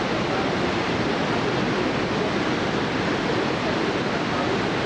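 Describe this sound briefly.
Water rushing down the Itaipu Dam's open concrete spillway: a loud, steady whitewater rush.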